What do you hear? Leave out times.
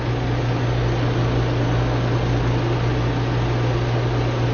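Steady low hum with an even hiss over it, the running noise of a lampworking torch burning at the glass-bead bench.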